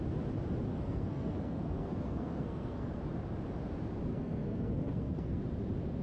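Steady rush of surf breaking and washing up the beach, with wind buffeting the microphone.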